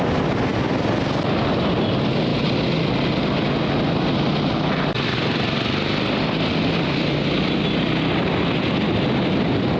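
Steady rush of wind on the microphone, with a motorcycle's engine running, while riding along a road in traffic.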